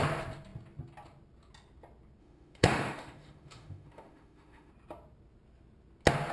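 A hammer striking a flathead screwdriver three times, a few seconds apart, each blow a sharp knock that rings briefly. The screwdriver tip is being driven against the lock ring on a Honda-clone engine's governor shaft to work the ring loose.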